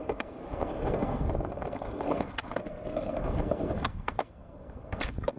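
Skateboard wheels rolling over concrete sidewalk and asphalt: a continuous rough rumble. Sharp clacks break through it, one early and several close together near the end.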